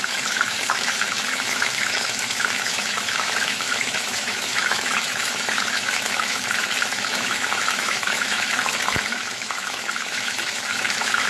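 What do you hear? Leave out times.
Egg-coated oyster mushroom pieces shallow-frying in hot oil.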